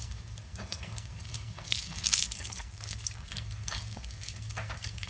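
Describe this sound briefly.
A cat playing with a soft toy mouse, clawing and biting it: irregular rustling, crinkling and light scratching, one small burst after another. A steady low hum runs underneath.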